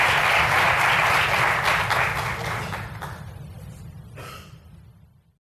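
Audience applauding in a large hall, a dense patter of many hands clapping that fades away from about two and a half seconds in and stops about five and a half seconds in.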